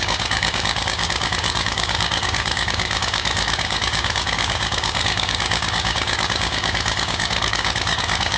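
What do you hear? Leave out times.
First-generation Dodge Ram's Cummins 5.9-litre inline-six turbodiesel idling steadily and low, around 425 rpm, heard at the tailpipe. It is a cold idle minutes after a start at about −6 °F with the engine not plugged in.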